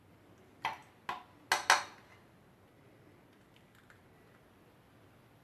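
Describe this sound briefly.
A stainless saucepan and a small metal mesh strainer knocking together.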